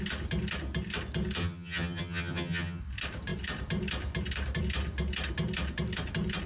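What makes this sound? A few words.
ratchet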